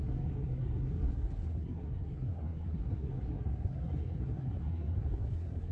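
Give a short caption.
Steady road noise inside a moving car's cabin: a low engine and tyre drone at cruising speed.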